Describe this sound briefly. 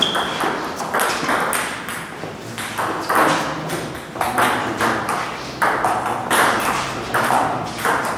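Table-tennis play: a celluloid ball clicking off rubber bats and bouncing on a Cornilleau 540 table in quick, uneven clicks.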